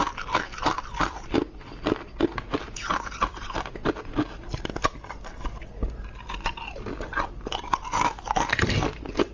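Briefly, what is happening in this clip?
Hard ice cubes being bitten and chewed, a dense, unbroken run of sharp crunches and cracks as the ice breaks between the teeth.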